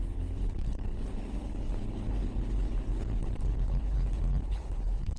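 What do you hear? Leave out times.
A car driving on the road, with a steady low rumble of engine and tyres picked up by the dashcam recorder.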